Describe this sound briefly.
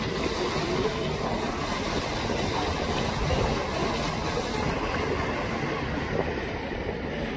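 Motorboat under way: a steady engine rumble mixed with water rushing and splashing along the hull.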